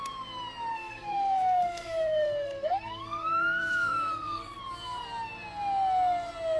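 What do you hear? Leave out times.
Emergency vehicle siren wailing.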